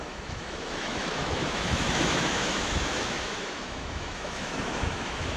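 Small waves breaking and washing up a sandy shore. The wash swells to a hiss about one and a half seconds in and then fades as it draws back, with wind buffeting the microphone underneath.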